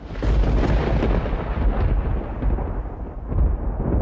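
Thunder: loud from a sudden start, its crackle thinning out after a second or two while a deep rolling rumble goes on and swells again near the end.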